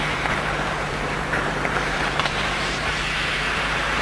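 Hockey skate blades scraping and carving across ice in swells, with a few sharp clicks of stick on puck around the middle, over a steady low hum.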